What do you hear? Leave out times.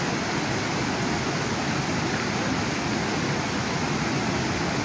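Steady rush of a small waterfall pouring over rock ledges into a pool.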